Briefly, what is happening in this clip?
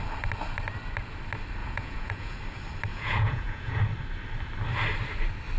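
Fat bike rolling over snow.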